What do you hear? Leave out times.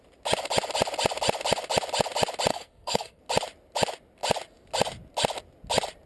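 Airsoft rifle firing close by.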